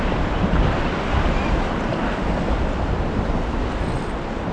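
Wind buffeting the microphone over small sea waves lapping around the kayak, a steady rushing noise.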